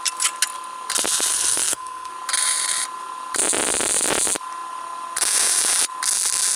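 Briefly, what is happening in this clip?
Wire-feed welder crackling as it runs a series of welds joining a steel tension rod to an angle-iron bending-brake leaf.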